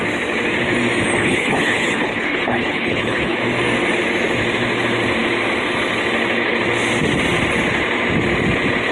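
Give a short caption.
Garbage truck's engine running steadily as it pulls up and stops.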